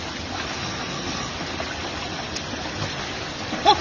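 Steady rush of water from a mountain stream running down a small channel into a bamboo basket trap.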